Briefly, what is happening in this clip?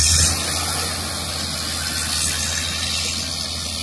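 Caterpillar motor grader's diesel engine running steadily as it grades the dirt road shoulder.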